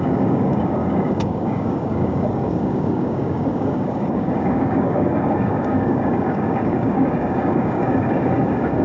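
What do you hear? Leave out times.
Distant roar of a Boeing 737's twin jet engines during the climb after takeoff.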